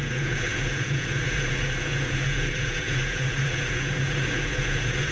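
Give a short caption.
Piper PA-28-161 Warrior II's four-cylinder Lycoming engine and propeller droning steadily in flight, mixed with the rush of air, heard from outside the cabin.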